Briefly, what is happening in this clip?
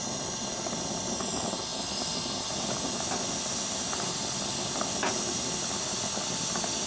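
Hand torch flame hissing steadily as it heats a copper tube joint on a refrigeration condensing unit's panel.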